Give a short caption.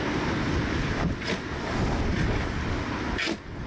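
Driveway kerbstone work: stone and tools scraping, with frequent sharp knocks.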